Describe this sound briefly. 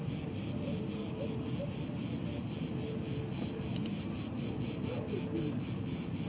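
A dense chorus of insects: a high buzz that pulses rapidly and keeps going without a break.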